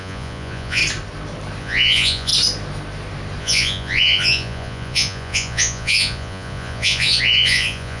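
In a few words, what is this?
puppy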